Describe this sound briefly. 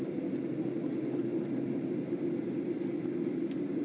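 Jet airliner cabin noise during descent: the steady, even rush of the engines and airflow heard from a window seat inside the cabin.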